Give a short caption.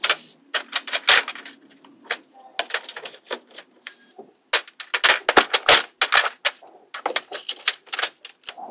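Sharp clicks and clacks of wooden game pieces (paddles on dowel pins, painted plates) being set and pressed onto a board built of small magnetic balls. The clicks come in irregular rapid clusters with short pauses between them.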